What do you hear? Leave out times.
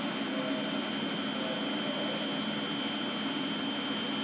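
Korail commuter electric train standing at a platform, its on-board equipment giving a steady hum with a thin high whine.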